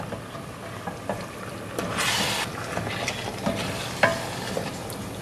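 Black spatula stirring a chunky chicken, carrot and potato curry in an enamelled cast-iron pot, with small scrapes and clicks against the pot over a light sizzle from the hot pan. There is a brief, louder hiss about two seconds in.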